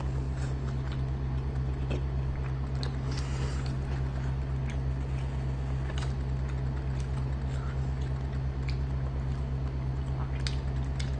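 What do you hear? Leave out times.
Two people chewing and biting into soft homemade burgers at close range, with scattered short wet mouth clicks and smacks. A steady low hum runs underneath.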